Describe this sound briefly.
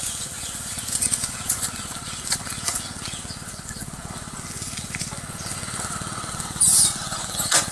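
Outdoor ambience.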